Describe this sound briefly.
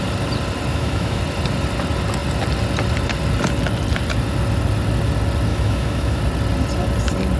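Diesel locomotives of an approaching freight train running in the distance: a steady low rumble that grows slightly louder, with a few faint clicks.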